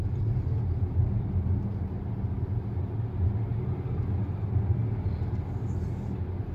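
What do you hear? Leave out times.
A car driving along: a steady low rumble of road and engine noise.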